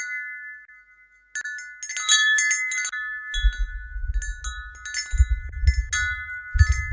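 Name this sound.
wind chimes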